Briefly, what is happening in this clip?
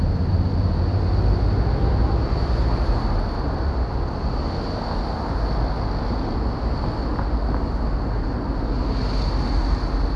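Road traffic passing through a junction.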